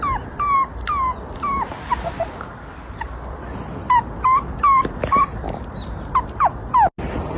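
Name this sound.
kitten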